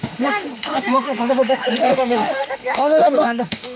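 People's voices talking and calling out, with a few sharp clicks.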